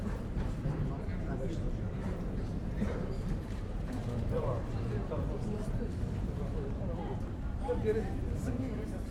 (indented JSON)
{
  "title": "Maribor, Slovenska ulica, cafe - street ambience",
  "date": "2012-05-31 16:40:00",
  "description": "in a street cafe, after many km on a bike, enjoying the murmur and relaxed atmosphere in Slovenska street.\n(SD 702 DPA4060)",
  "latitude": "46.56",
  "longitude": "15.65",
  "altitude": "274",
  "timezone": "Europe/Ljubljana"
}